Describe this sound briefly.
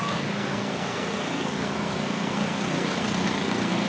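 A motor vehicle passes.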